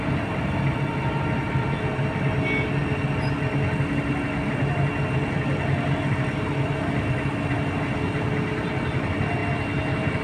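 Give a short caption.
Mobile crane's diesel engine running steadily under load.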